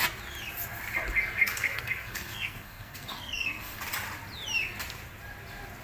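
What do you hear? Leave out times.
Chicken calling.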